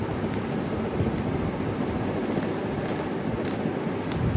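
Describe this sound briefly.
Clockwork of a small plastic wind-up chick toy: a few separate clicks as its key is turned.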